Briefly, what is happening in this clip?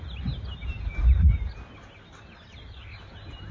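Birds chirping and singing over a low steady rumble.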